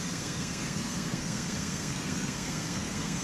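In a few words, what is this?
water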